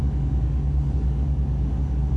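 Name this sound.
turboprop airplane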